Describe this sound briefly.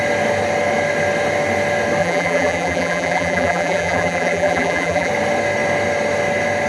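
Surface grinder running with a steady whine.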